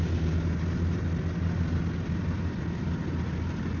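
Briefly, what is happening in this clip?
Kubota rice combine harvester's engine and threshing machinery running steadily under load while cutting rice, with a constant low hum over a broad mechanical rush.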